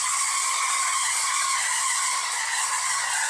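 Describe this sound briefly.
Spark-gap Tesla coil, powered by a ZVS driver, firing loud buzzing arcs into the air.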